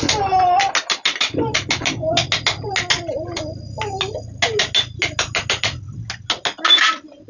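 A hammer striking sheet metal wrapped around a pipe on a wooden block, as a funnel is bent into shape: rapid, irregular metallic taps, several a second.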